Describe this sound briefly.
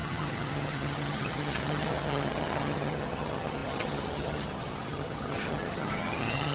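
Steady road traffic on a busy street: cars and vans passing with engine and tyre noise, engine pitches rising and falling now and then as vehicles pull away.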